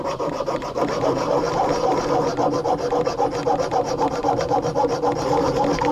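Small multitool file, a Leatherman's, rasping back and forth on a metal rod in quick, even strokes, about four to five a second.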